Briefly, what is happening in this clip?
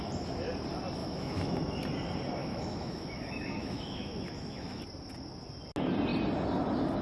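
Insects trilling steadily in one unbroken high tone over a steady rushing background, with a few faint bird chirps.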